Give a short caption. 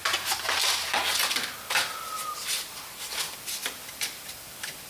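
Scattered light clicks and clatter of hands handling metal kitchen items at a stainless-steel countertop cooker.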